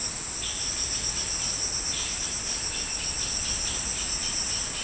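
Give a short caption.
Steady, high-pitched trilling chorus of forest insects.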